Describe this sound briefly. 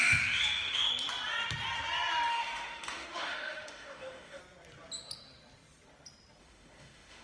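Basketball game sounds in a gym.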